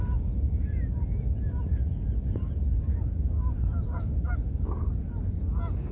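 Waterfowl calling in many short honking calls, scattered through the whole stretch, over a steady low rumble.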